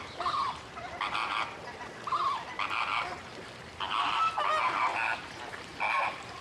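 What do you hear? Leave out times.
A flock of flamingos honking, with short goose-like calls that follow one another and overlap throughout.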